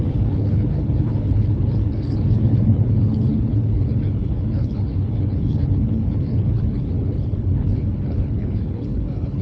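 Car driving along a snow-covered road, heard from inside the cabin: a steady low rumble of tyres and engine.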